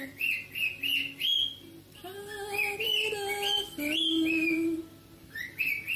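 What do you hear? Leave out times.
Cockatiel whistling and chirping in bursts of quick repeated high notes, over a lower tune of long held notes that step up and down.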